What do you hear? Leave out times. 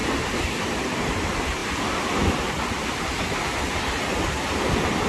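Surf breaking and washing up a sandy beach, a steady rush of sea noise, with wind gusting on the microphone.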